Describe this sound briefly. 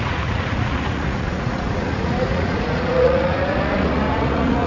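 A car pulls away.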